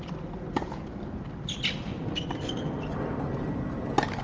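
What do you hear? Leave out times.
Tennis rally on a hard court.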